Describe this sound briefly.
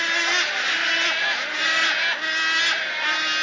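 Dense chorus of animal calls, many wavering calls over one another.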